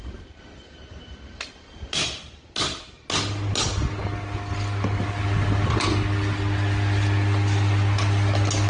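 A hammer strikes the back of a knife blade set in a wooden 45-degree miter guide, driving it through a rubber door-seal strip. There are four sharp blows about half a second apart between two and four seconds in, then a lighter one near six seconds. A steady low hum sets in alongside the blows.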